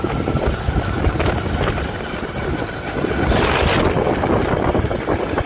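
A motor vehicle's engine running on the move, with steady low road rumble; a louder rush of noise swells and fades about three and a half seconds in.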